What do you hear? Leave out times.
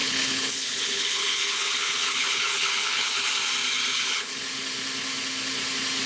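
Belt grinder running with a steady motor hum.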